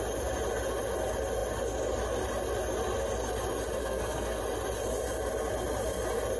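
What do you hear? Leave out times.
Jeweler's gas torch flame hissing steadily, heating a sterling silver piece to flow the solder under a bezel.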